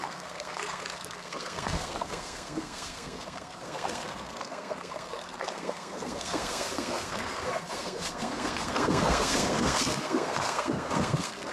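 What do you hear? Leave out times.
River current rushing through the shallows, with wind buffeting the microphone.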